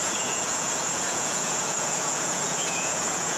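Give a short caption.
Steady high-pitched chorus of insects trilling without a break, over soft background noise.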